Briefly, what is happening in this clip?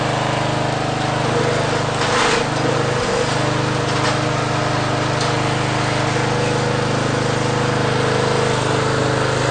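John Deere JA65 walk-behind lawn mower's single-cylinder engine running steadily at a constant speed, having just been brought back to life after not starting.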